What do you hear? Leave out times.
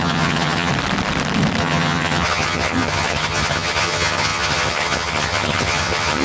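Steady rain falling on a backpacking tent's fly, heard from inside the tent.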